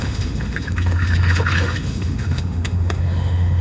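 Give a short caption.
Footsteps rustling through thick weeds and grass on a pond bank.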